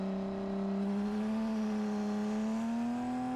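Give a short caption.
Twin-turbo Toyota 2JZ inline-six in a land-speed streamliner running under load on a hub dyno.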